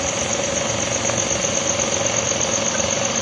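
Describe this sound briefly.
Crickets chirping in a steady, continuous high trill, with a steady low hum beneath.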